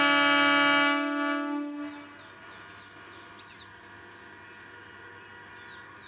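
Electric MEMU train's horn blowing one steady multi-tone blast that cuts off about a second in and dies away over the next second. After it comes the quieter steady running sound of the slow-moving train, with small birds chirping repeatedly.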